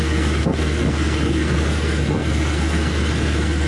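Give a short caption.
Steady low rumble of an engine running nearby, holding an even level throughout.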